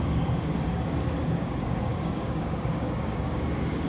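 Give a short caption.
Navien NCB combi boiler's combustion blower and gas burner running steadily at a low firing rate, a steady low hum and rush as the boiler begins to ramp up its heat output.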